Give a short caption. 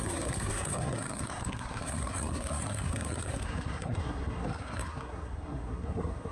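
Motorbike running along a road with wind buffeting the microphone: a steady low rumble under a rushing noise.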